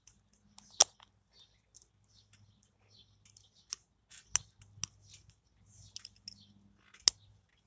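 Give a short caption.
Small plastic LEGO Technic parts being handled and pressed together: scattered sharp clicks and snaps at irregular intervals, with a longer rustling scrape late on.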